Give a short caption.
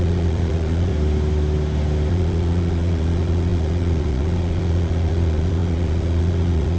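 Light propeller airplane's engine and propeller droning steadily during a climb, heard from inside the cabin.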